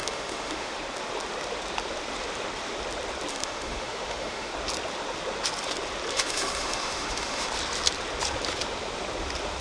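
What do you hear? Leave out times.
Steady rushing of running water, like a stream.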